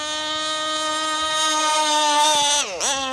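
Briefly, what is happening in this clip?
Newly modified G300 two-stroke gas engine of a radio-controlled deep-V boat running at high revs, a high steady buzz.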